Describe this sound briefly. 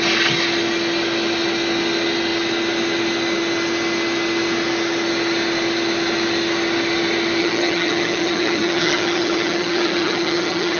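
Vacuum cleaner running steadily, a constant motor hum over the rush of air, its hose end held inside an SLA printer's open mirror compartment.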